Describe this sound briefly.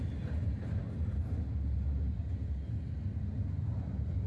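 Double-stack intermodal freight train cars rolling past, a steady low rolling noise of steel wheels on the rails.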